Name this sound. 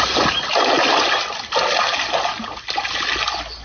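wading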